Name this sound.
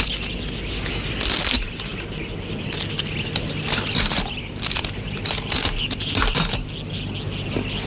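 coins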